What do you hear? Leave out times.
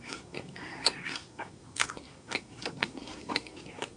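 Close-miked crunching and chewing of a croffle: repeated crisp, crackly bites into the syrup-glazed crust, with soft chewing between them.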